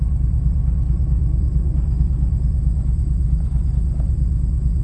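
Steady low rumble throughout, with a faint, thin high tone held steady above it.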